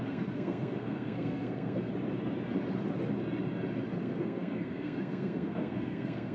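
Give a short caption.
Coal train cars rolling steadily past on the rails at a grade crossing.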